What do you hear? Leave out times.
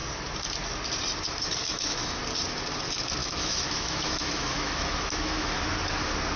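Origami paper rustling and crinkling as it is folded and shaped by hand: irregular small crackles over a steady hiss.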